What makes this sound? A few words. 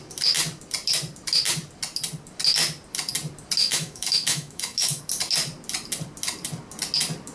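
camera mount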